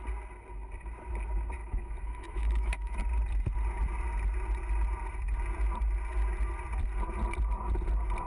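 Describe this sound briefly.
Wind buffeting a mountain-bike action camera's microphone as the bike rolls down a rough dirt singletrack, a loud low rumble with rattle from the trail.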